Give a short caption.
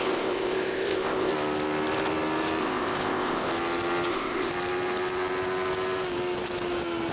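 Onboard sound of a race-prepared 1977 Honda 125 twin, its small four-stroke parallel-twin engine held at high revs, the pitch climbing steadily in each gear and dropping sharply at four upshifts.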